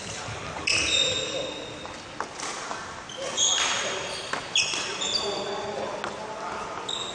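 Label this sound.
badminton play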